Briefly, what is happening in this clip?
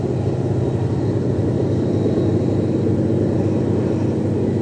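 Loaded coal hopper cars of a freight train rolling slowly past on an upgrade: a steady low rumble of wheels on rail that slowly gets quieter.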